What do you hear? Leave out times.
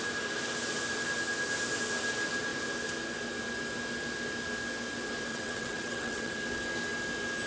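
Steady whirring of an inflatable lawn ornament's electric blower fan.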